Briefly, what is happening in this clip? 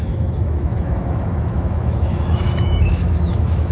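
Outdoor background: a steady low rumble.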